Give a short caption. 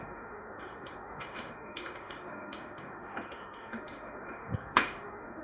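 Metal spoon and fork clinking and scraping against a china plate of rice.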